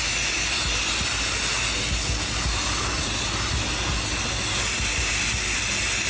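Aerosol spray paint can spraying in one long, steady hiss.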